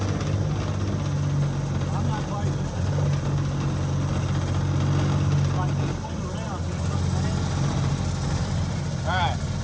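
Golf cart engine running steadily as the cart drives along, with a low even hum that settles a little lower about six seconds in. A brief high chirp sounds near the end.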